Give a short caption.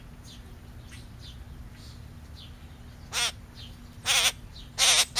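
Crow cawing.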